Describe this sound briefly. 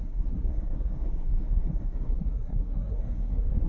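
Steady low rumble of a car driving on a highway, picked up by a dashcam microphone inside the cabin: engine, tyre and road noise.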